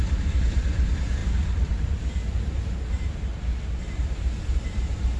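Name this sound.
train horn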